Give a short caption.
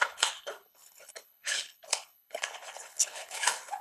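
A cardboard phone box being handled and picked through by hand: irregular rustling and crinkling scrapes.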